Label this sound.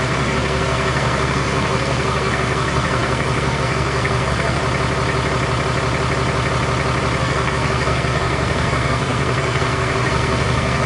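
truck engine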